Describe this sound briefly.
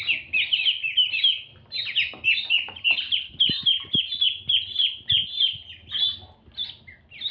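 Ducklings peeping.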